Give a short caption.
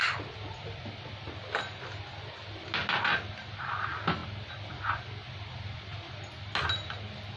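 Steel spoon and glass coffee jar being handled at a plastic food processor bowl.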